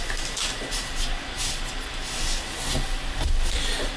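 Trading cards being handled and flipped through by hand: scattered soft rustles and slides of card stock, with a dull low bump about three and a half seconds in.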